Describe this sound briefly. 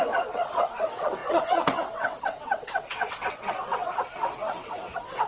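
Hearty human laughter: a long, unbroken run of short, quick ha-ha bursts.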